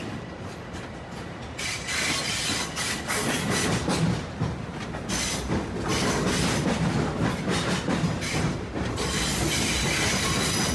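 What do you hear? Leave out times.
Long Island Rail Road train running past at close range, its wheels clicking over the rails with brief squeals of wheel on rail.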